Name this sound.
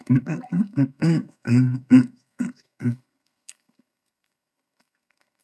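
voice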